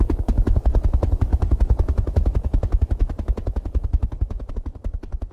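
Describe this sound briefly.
A heavy low rumble with dense, rapid crackling.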